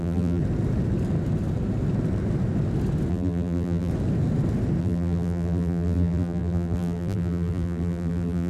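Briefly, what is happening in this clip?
Cabin noise of a Boeing 737-800 heard from a window seat over the wing: its CFM56-7B turbofan engines and the airframe rolling on the ground give a steady low rumble that stays even throughout.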